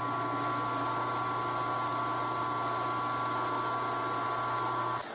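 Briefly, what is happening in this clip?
Mill-drill motor starting and running steadily with a low hum and a high whine, its two-flute end mill plunge-cutting a slot into a cast-iron lathe saddle.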